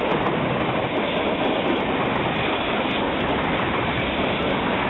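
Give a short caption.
Freight cars of a passing CSX mixed freight train (tank cars, covered hoppers, boxcars) rolling by close at speed: a loud, steady noise of steel wheels running on the rails.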